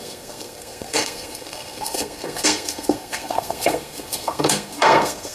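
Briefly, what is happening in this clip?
Hard parts knocking and clattering as an igniter unit is worked by hand into a motorcycle's frame beside the battery cage.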